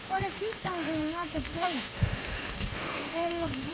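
A high-pitched voice speaking in short phrases, with faint steps through deep snow.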